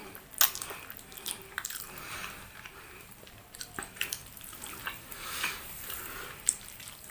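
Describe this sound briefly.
A person chewing and slurping chicken noodles close to the microphone, wet mouth sounds broken by irregular sharp clicks.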